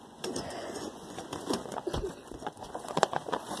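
Rustling with scattered light clicks and knocks as things are handled and shifted, close to the phone's microphone while it is jostled.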